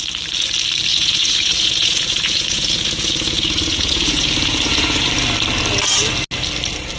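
Raw banana slices deep-frying in hot oil in an iron wok: a steady sizzle with fine crackling as the slices are turned with a slotted steel spoon. A brief louder noise comes about five and a half seconds in, and a short sharp click near the end.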